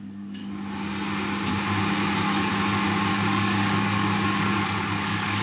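Two Cleva Vacmaster air mover fans in a shop-made workshop air filter box, switched on and building over about two seconds to a steady rush of air with a low electric hum. The sound cuts off suddenly near the end.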